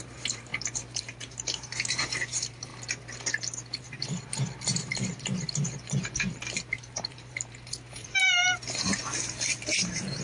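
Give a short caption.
Cat licking paste from a lickable-treat squeeze tube: a quick, irregular run of small wet licking clicks.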